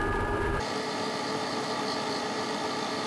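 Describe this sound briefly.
EcoFlow Delta 2 Max portable power station's cooling fans running at full speed while it AC-charges at about 1.7 kW: a steady whir with a few steady tones.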